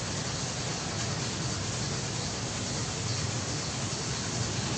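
A chalkboard duster rubbing faintly across a blackboard, wiping off chalk, over a steady hiss of room noise.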